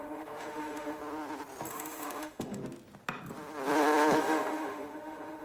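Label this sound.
housefly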